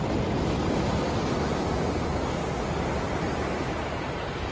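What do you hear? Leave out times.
Ocean surf breaking and washing up a sandy beach, with wind rumbling on the microphone.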